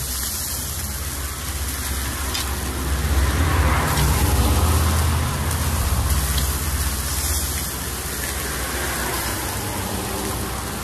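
Steady hiss of beef and bell-pepper skewers sizzling on a tabletop grill, mixed with rain, with a low rumble that swells through the middle.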